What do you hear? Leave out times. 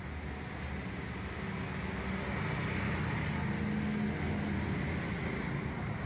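Street traffic noise: a steady low rumble of passing vehicles.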